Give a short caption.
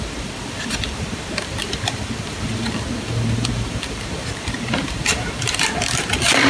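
Clear plastic CPU clamshell tray being handled.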